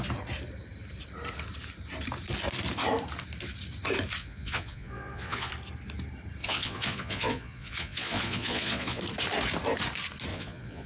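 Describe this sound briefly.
Golden retriever puppy rooting and chewing at wet leaves and debris on the floor.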